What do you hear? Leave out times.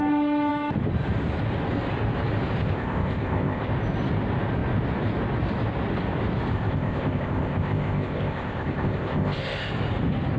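Express train pulling out of a station behind a WAP-4 electric locomotive, its coaches rolling past with a steady rumble and clatter of wheels on rail joints.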